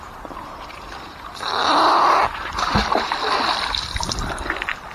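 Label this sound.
water splash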